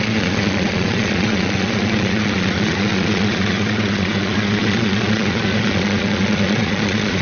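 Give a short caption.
Avro Lancaster bomber's Merlin V12 piston engines, the two on the port wing, running at idle on the ground with a steady, even beat.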